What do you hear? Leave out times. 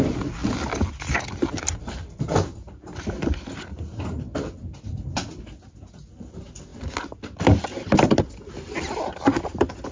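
Close handling noise: rustling and irregular knocks and clicks as store merchandise is picked up and handled next to the microphone.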